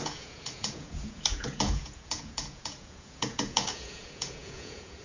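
Thin paintbrush being rinsed in a small ceramic water cup, clicking and tapping irregularly against the cup's sides, several light taps a second, stopping about four and a half seconds in.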